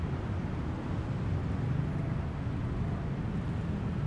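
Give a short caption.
Steady rumble of heavy city road traffic: cars and motorbikes passing continuously on a busy multi-lane road.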